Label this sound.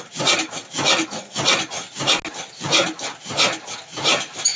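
stationary engine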